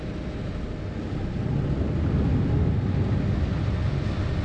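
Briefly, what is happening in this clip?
Harbour ferry's engines rumbling low as the boat manoeuvres in to berth at a wharf.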